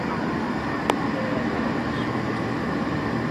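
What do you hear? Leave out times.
Steady cabin drone of a Boeing 747 taxiing on the ground, its engines at low power, with a faint high whine over the hum.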